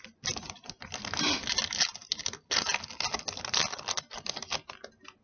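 Foil Yu-Gi-Oh booster pack wrapper crinkling and tearing as it is ripped open, a dense run of crackles starting about half a second in and stopping about five seconds in.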